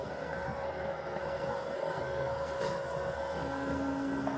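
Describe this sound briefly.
Compact track loader running steadily, its engine and hydraulics giving a constant whine, with a lower tone that comes and goes as the lift arms work.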